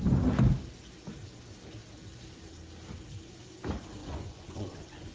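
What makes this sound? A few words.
running water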